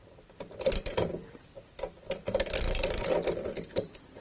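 Ratchet socket wrench clicking, with metal-on-metal clinks, as a 19 mm socket works the centre bolt of a washer's direct-drive rotor; a denser run of clicks comes about three seconds in.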